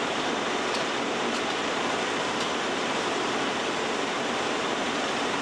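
1952 Bullard Cutmaster vertical turret lathe running with its 36-inch faceplate table turning: a steady, even whir of the main drive.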